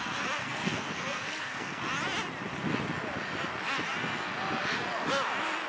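A pack of radio-controlled nitro sprint cars racing around a small paved oval, their small two-stroke glow engines running at high revs. Several high-pitched engine whines overlap, sliding up and down in pitch as the cars pass.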